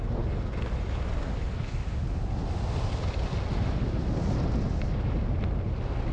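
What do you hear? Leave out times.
Wind buffeting the microphone during a downhill ski run, with the hiss of skis sliding on snow; a steady, heavy rumble that swells and eases a little.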